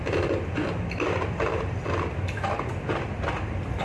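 Eating and drinking sounds: irregular small clicks and knocks of a metal cup and utensils, mixed with mouth noises, after very spicy instant noodles.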